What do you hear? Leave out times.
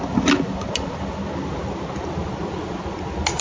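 Plastic pens and markers clattering and knocking against each other in a pen cup as a hand rummages through them and pulls some out.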